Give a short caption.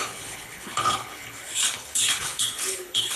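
Serving spoon scraping and clinking against metal pots, bowls and plates as rice and dal are dished out.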